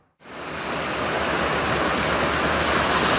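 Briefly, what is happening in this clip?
Small waves breaking and washing up a sandy beach: a steady surf wash that swells and eases, starting after a moment of silence. Wind gusts buffet the microphone in the later part.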